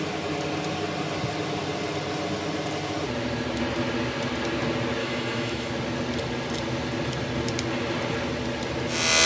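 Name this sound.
hair trimmer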